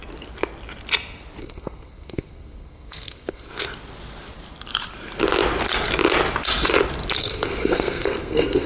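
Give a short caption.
Close-miked chewing of crisp pa-ganghoe (rolls of blanched green onion).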